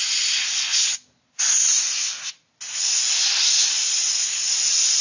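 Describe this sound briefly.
Gravity-feed airbrush spraying a blue base coat of paint onto a small plastic model seat.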